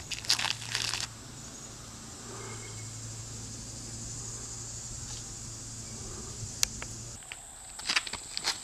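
Footsteps scuffing and crunching on a tee pad during two disc golf throws: a quick run of scrapes in the first second or so, and another about eight seconds in, over a steady high hiss.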